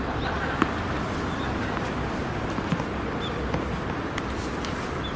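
Outdoor court ambience: a steady low background hum with a few faint, short high chirps and a single knock about half a second in.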